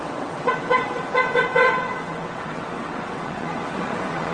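A horn sounding a quick run of about six short toots at one steady pitch, all within just over a second, over a steady background hiss.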